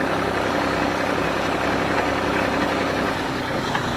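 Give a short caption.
Tractor engine running steadily at idle.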